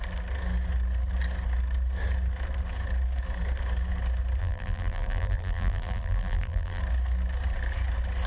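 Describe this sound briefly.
Wind buffeting the microphone of a camera on a vehicle moving at speed along a road: a steady, loud, low rumble, with road and vehicle noise above it.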